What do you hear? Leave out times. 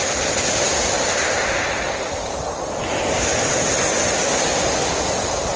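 Small waves breaking and washing up a sand-and-pebble beach, the surf rising and falling as each wave comes in, with wind on the microphone.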